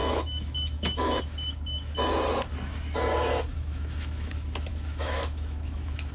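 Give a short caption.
A small electric motor whirring in short bursts, about seven of them at uneven gaps, over a steady low hum.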